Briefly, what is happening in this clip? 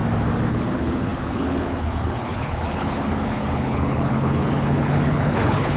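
Low drone of unseen SD40-2 diesel locomotives working, their engine pitch shifting.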